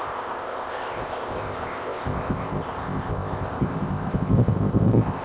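Wind buffeting the microphone outdoors: irregular low rumbling gusts that build from about one and a half seconds in and are strongest near the end, over a steady hiss.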